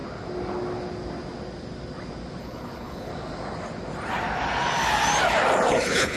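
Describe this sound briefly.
1/5-scale electric RC car's brushless motor, driven by a Castle Creations Cobra 5 HV 12S ESC, and its tyres on asphalt as the car speeds toward and past.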